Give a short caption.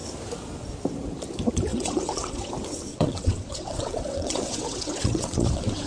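Water trickling and splashing around a canoe on floodwater, with a few sharp knocks on the canoe.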